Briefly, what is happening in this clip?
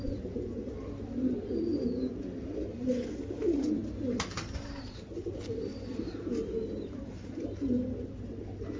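Domestic pigeons cooing without pause, several birds overlapping, with a few sharp clicks now and then.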